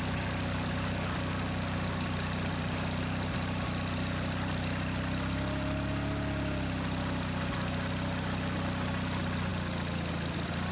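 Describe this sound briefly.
Ford flathead V8 engine of a tractor idling steadily, its speed wavering slightly up and down a few times.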